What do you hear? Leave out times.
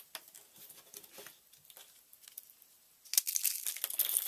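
Brittle soap curls crackling and snapping as they are crushed between the fingers into flakes.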